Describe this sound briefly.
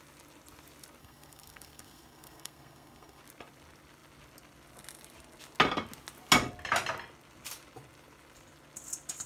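Hot tadka of oil with whole dried red chillies and cumin seeds poured over biryani rice in a pot.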